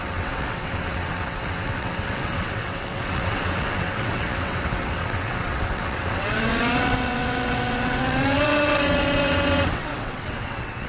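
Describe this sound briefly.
Velocity II flying-wing model plane in flight, heard from a camera on board: a steady motor-and-propeller whine under heavy wind rush on the microphone.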